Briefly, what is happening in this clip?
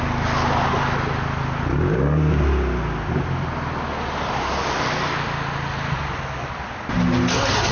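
BMW N20 2.0-litre turbocharged four-cylinder with its mufflers deleted.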